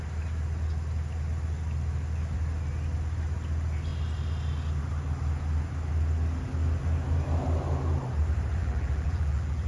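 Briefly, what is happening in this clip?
A heavy truck engine running steadily, a deep even rumble.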